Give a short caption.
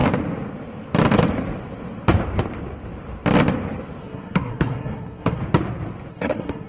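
Daytime fireworks display.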